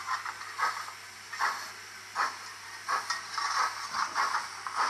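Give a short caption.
Steam sound from a model Hawthorn Leslie 0-4-0 saddle tank's sound decoder.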